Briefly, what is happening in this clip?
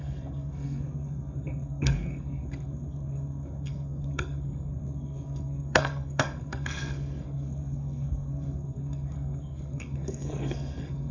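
Scattered sharp clinks and taps of a plate and utensils during a meal of rice and curry, some coming in quick clusters, over a steady low hum.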